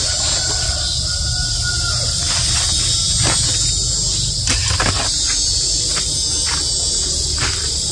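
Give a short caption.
Steady high-pitched insect chorus over a low outdoor rumble, with scattered sharp clicks and snaps throughout.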